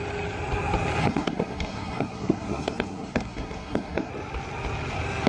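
Aerial firework shells bursting overhead: a run of sharp, irregularly spaced bangs, with several in quick succession near the end.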